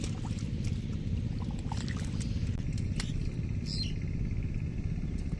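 Bullocks and a wooden plough working through wet paddy mud: scattered small splashes and squelching clicks over a steady low rumble, with a short high chirp about three and a half seconds in.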